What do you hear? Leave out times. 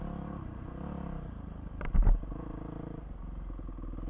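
Yamaha motocross bike's engine running under load while riding, its revs rising and falling with the throttle.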